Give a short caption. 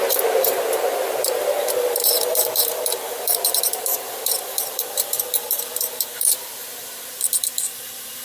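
Kitchen knife finely chopping chili peppers on a cutting board.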